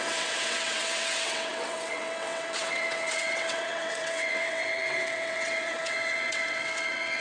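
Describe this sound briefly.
Tokyo Metro 8000 series electric train running, heard from above its Mitsubishi armature thyristor chopper control unit: a steady chopper whine of several fixed tones.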